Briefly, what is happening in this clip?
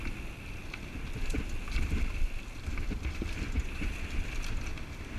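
Mountain bike ridden fast on a dirt trail: wind rumbling on a helmet-mounted camera mic, with tyre noise and scattered clicks and rattles from the bike.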